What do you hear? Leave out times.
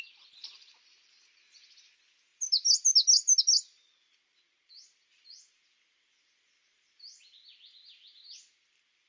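Small songbirds singing.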